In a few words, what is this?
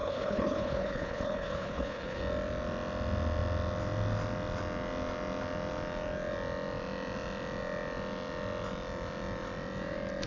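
hair clippers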